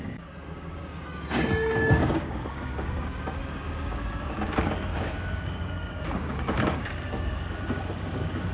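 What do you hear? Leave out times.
Automated side-loader garbage truck working curbside carts.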